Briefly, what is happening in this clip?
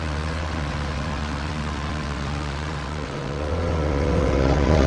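Branson 4520 compact tractor's diesel engine running steadily while it drags a box blade over the dirt.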